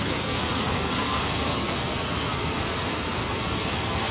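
Large cargo trucks' diesel engines running steadily close by, an even rumble with no sudden events.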